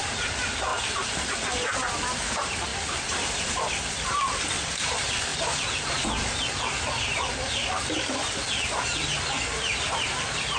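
Chickens clucking and peeping, with a quick run of short falling peeps through the second half. A few sharp metallic clinks come from the wok lid and ladle.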